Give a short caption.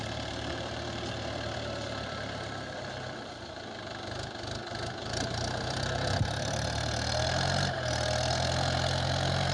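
Mahindra tractor's diesel engine running steadily as it pulls a seed drill, growing louder as it draws near.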